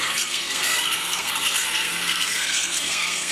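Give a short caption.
Forged steel sickle blade ground against a bench grinder's abrasive wheel.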